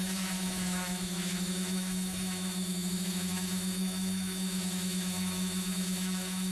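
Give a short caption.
Quadcopter's electric motors and carbon-fibre propellers running steadily in flight, heard close up from the camera on the craft.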